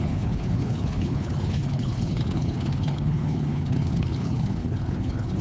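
Car engines idling and moving off from traffic lights, then two cruiser motorcycles, a touring bike and a chopper, accelerating away; their deep engine rumble is loudest a little past halfway.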